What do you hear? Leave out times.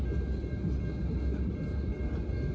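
Freight train tank cars rolling past close by: a steady low rumble of wheels on rail with occasional sharp clacks. Two steady high-pitched tones ring over it.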